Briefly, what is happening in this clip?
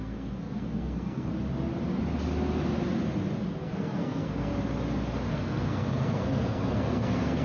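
Street traffic: a motor vehicle drives past.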